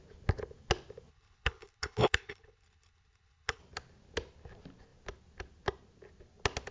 Sound effects > Objects / House appliances
Button Pressing, plastic
The plastic pump of a hand sanitizer bottle
button, handle, spring